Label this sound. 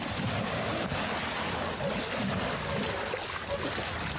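water splashing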